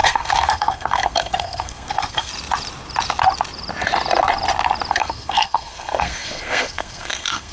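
Metal spoon scraping and clinking against a stainless steel camping pan while turning and pressing pieces of batter cooking in the pan with no oil: an irregular run of short scrapes and taps.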